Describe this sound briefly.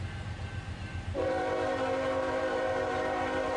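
Low steady rumble of an approaching diesel-hauled freight train.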